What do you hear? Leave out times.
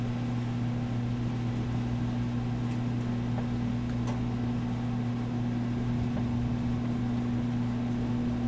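Steady electrical hum inside a spinning human centrifuge gondola: a low drone with a fainter tone an octave above, over an even hiss. It holds the same pitch while the G load rises.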